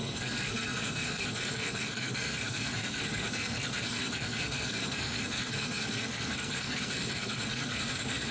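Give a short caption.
Laser engraver raster-engraving a photo into plywood: the laser head's carriage runs rapidly back and forth in an even, repeating rhythm over a steady hiss.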